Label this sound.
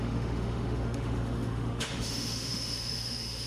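electric train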